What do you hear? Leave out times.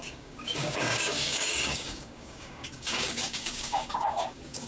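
Small folding laptop table being handled and its legs unfolded.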